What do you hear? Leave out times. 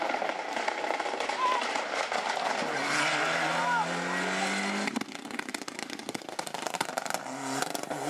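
Rally cars driven hard along a tarmac stage, engines revving up and dropping through gear changes as they pass.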